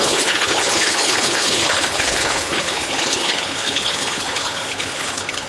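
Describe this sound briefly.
Twin-rotor rotary rake sweeping cut grass into windrows: a steady rustling hiss of the spinning tines through the grass.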